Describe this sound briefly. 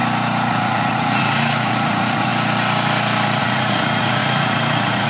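Portable band sawmill's small gasoline engine running steadily while its band blade saws through a log, the saw head pushed along the track by hand.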